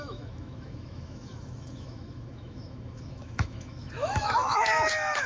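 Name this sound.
woman's voice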